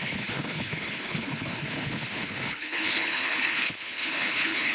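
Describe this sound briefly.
Electric angle grinder with an abrasive cut-off disc running and cutting thin iron strips.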